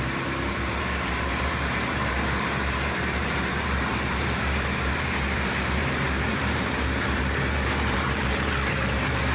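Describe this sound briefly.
Hitachi RHN diesel railcar running.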